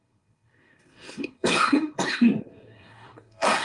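A person coughing: three hard coughs, the first about one and a half seconds in and the last and loudest near the end, from a frog in the throat.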